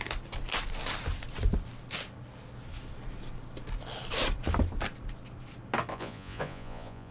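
Plastic shrink wrap being torn and crinkled off a trading card box, with sharp crackles and clicks. It is followed by cardboard box handling and the lid being opened.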